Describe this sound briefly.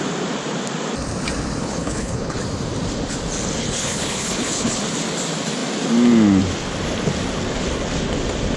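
Steak cooking over an open campfire: a steady hiss with a few faint pops.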